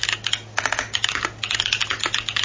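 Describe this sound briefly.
Fast typing on a Krush65 mechanical keyboard with an aluminium plate in top mount, stock Cheesecake switches and GMK Norse ABS double-shot keycaps. A couple of single key presses come first.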